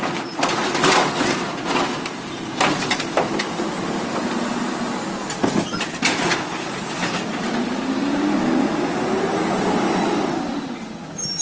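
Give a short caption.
Automated side-loader garbage truck at work: repeated clanks and bangs as its arm dumps a cart.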